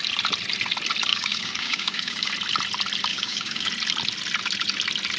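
Small stream of water splashing and trickling over rocks, setting in abruptly just after the start and then running steadily.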